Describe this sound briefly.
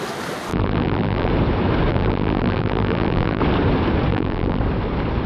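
Steady outdoor noise.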